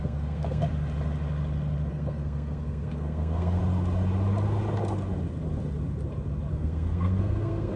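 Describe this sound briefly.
Toyota Land Cruiser 80-series turbo's engine pulling hard up a steep dirt slope.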